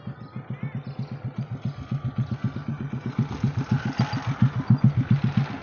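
A small engine running with a steady low putting beat of about seven pulses a second, growing louder toward the end.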